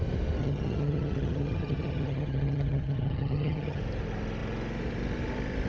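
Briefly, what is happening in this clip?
Motorcycle under way, engine running with heavy wind rush over the microphone.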